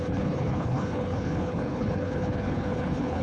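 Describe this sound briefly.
Interior running noise of a Hannover TW 6000 tram moving along the track: a steady rumble of wheels and running gear.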